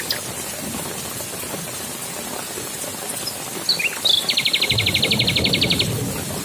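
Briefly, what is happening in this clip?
Heavy rain falling steadily on leaves, grass and standing water.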